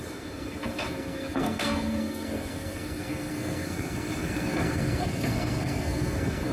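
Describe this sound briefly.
Excavator diesel engine running steadily, with sharp metallic clangs of the steel bucket striking steel sheet piles as it drives them down.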